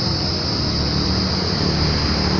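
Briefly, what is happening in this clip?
Large diesel truck engine idling steadily, with a steady high-pitched whine over the low running drone.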